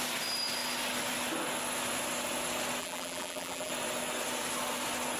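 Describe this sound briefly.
Paper egg tray production machinery running: a steady mechanical noise with a hum and a high whine.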